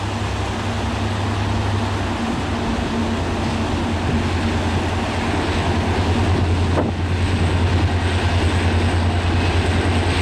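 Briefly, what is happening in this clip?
EMD SD39-M2 diesel locomotive approaching with a container freight train.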